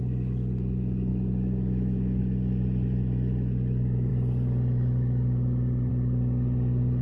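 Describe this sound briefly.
A fishing boat's engine running steadily under way, a constant low drone, with water rushing and splashing along the hull.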